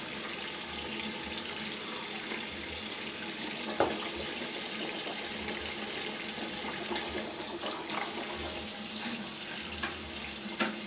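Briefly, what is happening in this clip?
Bathroom sink faucet running steadily into the basin, with a few short clicks along the way.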